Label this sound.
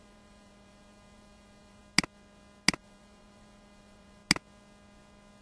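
computer mouse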